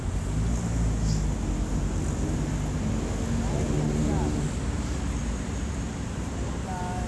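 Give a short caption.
Steady road traffic noise, a continuous rumble of passing vehicles, with indistinct voices and a few short high chirps over it.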